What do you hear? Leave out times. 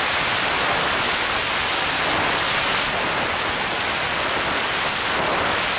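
Loud, steady rushing noise picked up by the onboard camera of an FPV Raptor model plane in flight: air rushing over the microphone together with the plane's motor and propeller, blended into an even hiss with no distinct engine tone.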